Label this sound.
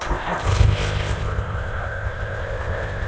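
diesel engine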